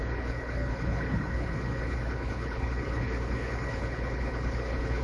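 A heavy recovery crane's engine running steadily close by: a constant low drone with a thin, steady whine above it.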